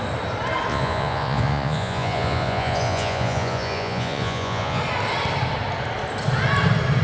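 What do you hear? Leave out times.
A basketball game in a large gym: the ball bouncing on the hardwood court, with players' and spectators' voices echoing around the hall.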